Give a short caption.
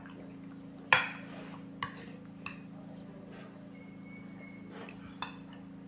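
Metal fork clinking against a ceramic bowl while eating: a handful of light, scattered clinks.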